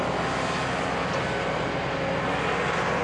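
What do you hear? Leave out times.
Engine of a distant SUV running hard under load as it climbs a steep sand dune, its pitch wavering a little.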